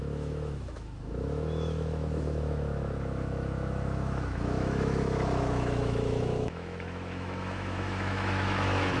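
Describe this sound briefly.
Honda SH150i scooter's single-cylinder four-stroke engine riding toward and past, its note rising and falling with the throttle and growing louder as it nears.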